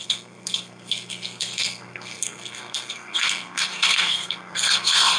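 Cardboard packaging of an eyeshadow palette being handled and opened: scattered light clicks and taps, then about two seconds of rustling and scraping as the palette comes out of its box.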